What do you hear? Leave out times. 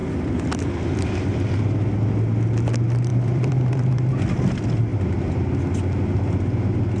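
Car engine and road noise heard from inside the cabin while driving on snow.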